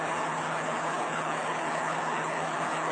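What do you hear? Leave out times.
Steady cabin noise of an Airbus A320 in flight, powered by IAE V2527-A5 engines, heard from a window seat: an even rush of air with a steady low hum underneath.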